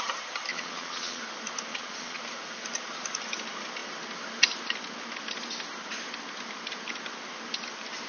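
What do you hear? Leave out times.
Computer keyboard keystrokes and mouse clicks, short irregular taps, over a steady hiss.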